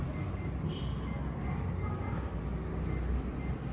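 Keypad of an mSwipe card payment terminal beeping as an amount is keyed in: about ten short, high beeps at an uneven pace, over a steady low hum.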